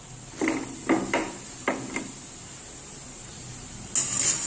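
Wire spider strainer knocking and clinking about five times as freshly fried methi muthiya are tipped onto tissue paper, then, about four seconds in, a brief noisy scrape and sizzle as the strainer goes back into the hot frying oil.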